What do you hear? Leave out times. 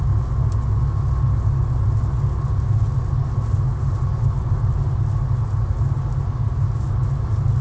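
Steady low road rumble heard inside a car cruising on a highway: engine and tyre noise with no change in speed, and a faint steady tone above it.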